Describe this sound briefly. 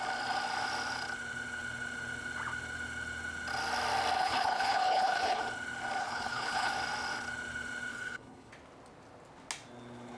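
Mini lathe's motor whining steadily while a radius cutter takes short scraping passes across a spinning wooden sphere.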